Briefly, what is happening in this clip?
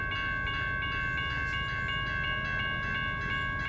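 Railroad grade-crossing bell ringing in rapid, even strikes as the warning signals flash.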